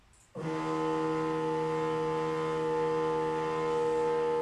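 CNC mill's Y-axis drive making a steady 20 inch-per-minute traverse. It starts suddenly about half a second in and runs as an even whine made of several steady tones.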